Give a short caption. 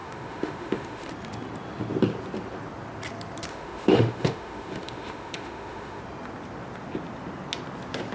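Plastic RC axle parts (axle housing and steering knuckle) handled and fitted together by hand: scattered light clicks and knocks.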